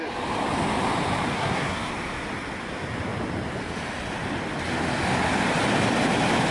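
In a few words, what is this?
waves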